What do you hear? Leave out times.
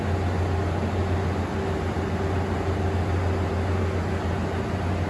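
Idling diesel train engine: a loud, steady low hum with a constant higher tone above it.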